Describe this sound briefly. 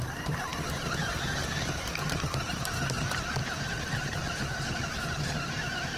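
Axial Wraith RC rock crawler's electric motor and gearing whining steadily as it crawls over river stones, with scattered sharp clicks of tyres and chassis on the rocks.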